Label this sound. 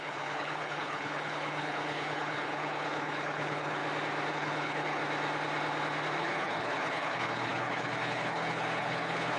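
truck engine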